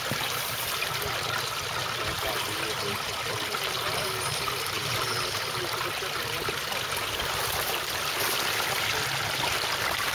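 Shallow rocky burn running, a steady rush and trickle of water over stones, with one sharp click about eight seconds in.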